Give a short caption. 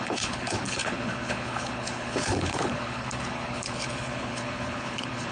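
Small plastic toy pieces clicking and clear plastic packaging crinkling as fingers work tiny doll bottles free.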